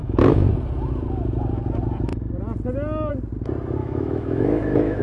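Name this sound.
motorcycle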